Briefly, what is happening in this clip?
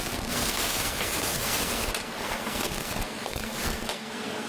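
Machete chopping the branches of a fallen tree.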